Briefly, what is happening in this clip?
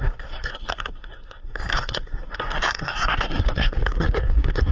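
Sea water splashing and sloshing over an action camera's microphone with a heavy low rumble as the camera floats at the surface after being dropped overboard.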